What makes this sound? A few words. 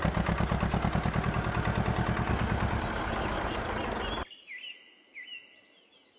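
engine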